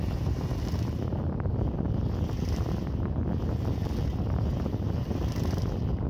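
Bosch GBH 220 720 W hammer drill running with its front gear housing off, the motor and exposed gears turning with a steady, rough mechanical noise.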